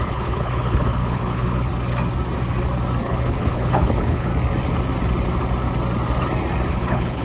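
JCB 3DX backhoe loader's diesel engine running steadily, a constant low drone, while the backhoe arm digs and swings a bucket of earth.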